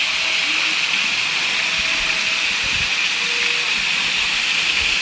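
Steady rush of water from an artificial rock waterfall pouring into a swimming pool.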